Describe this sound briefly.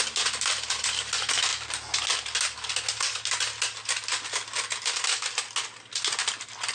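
Two-player Iron Man vs Hulk Superhero Slam fighting toy clacking rapidly as its plastic punch controls are mashed, a dense run of clicks with a few brief pauses, over a faint steady low hum.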